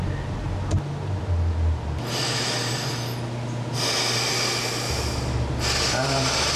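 A person breathing heavily through the nose: three long, hissy breaths, each lasting one to two seconds, over a steady low hum. A short click comes about half a second in.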